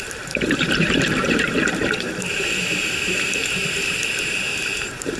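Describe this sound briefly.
Scuba diver breathing through a regulator underwater.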